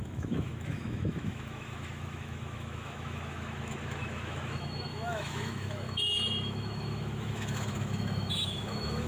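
A vehicle's engine running steadily while driving, heard from on board, with wind buffeting the microphone at the start. Two short horn toots sound, one about two-thirds of the way in and one near the end.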